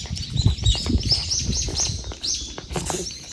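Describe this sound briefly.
Small birds chirping over and over, with a few low thuds.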